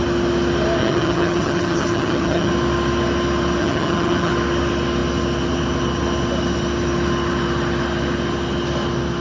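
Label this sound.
engine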